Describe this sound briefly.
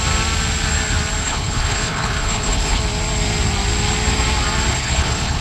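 Quadcopter's electric motors and propellers buzzing in flight while it carries a battery slung beneath it. The whine wavers up and down in pitch as the motors change speed.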